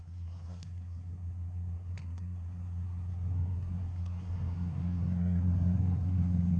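Low, steady engine hum that grows gradually louder as it approaches, with a few faint clicks.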